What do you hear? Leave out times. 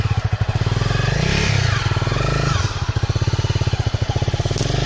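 Honda CRF250L single-cylinder dirt bike engine idling with an even pulse.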